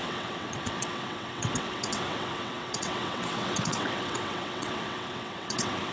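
Scattered clicks of a computer keyboard and mouse, single or in quick pairs, as values are entered into software fields, over a faint steady hiss.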